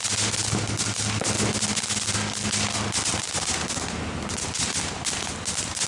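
Ground firework fountain spraying sparks with a steady hiss, full of rapid crackling pops throughout.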